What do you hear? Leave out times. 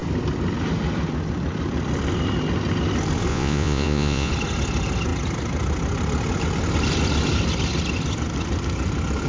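A small four-wheel tractor's diesel engine runs steadily under load while driving a rear-mounted corn-stalk shredder through harvested corn stubble.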